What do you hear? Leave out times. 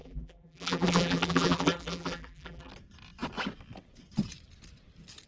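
Rattling and clattering from fishing line and tackle being handled on a plastic kayak.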